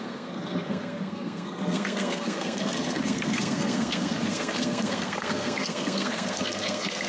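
Shredder blades grinding through a soft green gel block: a steady low machine drone under crackling crushing noise, which grows denser about one and a half seconds in.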